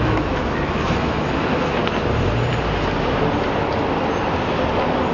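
A vehicle engine running steadily, with traffic noise.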